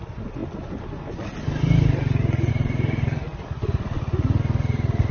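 Honda Win 100's single-cylinder four-stroke engine pulling the motorcycle across loose sand. It runs softly at first, then the throttle opens about two seconds in and it gets much louder, easing briefly a couple of seconds later before picking up again.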